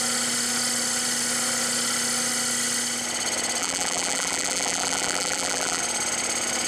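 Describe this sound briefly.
Metal lathe running with a steady whine.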